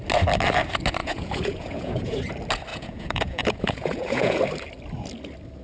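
Water sloshing and splashing at the side of a boat as a hooked permit is brought to the hull, with scattered sharp knocks and clicks.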